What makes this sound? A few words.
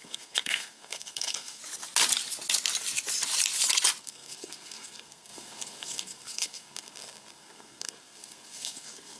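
toy handling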